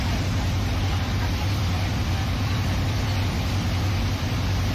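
Steady drone of a Thames Clipper passenger catamaran underway, heard from inside the cabin: a constant low engine hum under a wash of engine and water noise.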